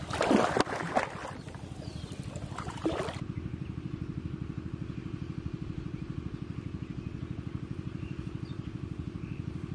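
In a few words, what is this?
fish splash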